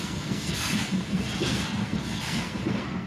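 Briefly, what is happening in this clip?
Vintage passenger coaches rolling past, wheels rumbling and clattering over rail joints.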